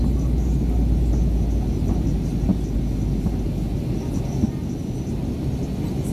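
Steady low rumble of an Airbus A321-211's CFM56 jet engines and rushing airflow, heard from inside the passenger cabin as the airliner descends to land. The deepest part of the hum fades about three and a half seconds in.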